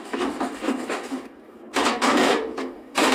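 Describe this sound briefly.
A grill brush scraping the inside of a gas grill, rasping over the grates and burners in uneven runs of strokes with short pauses between them.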